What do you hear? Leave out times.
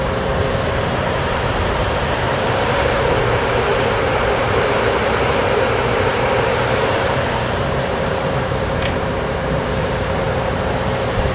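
Cat 304D mini excavator's diesel engine running steadily as the machine works its bucket backfilling soil, with a steady whine over the engine noise.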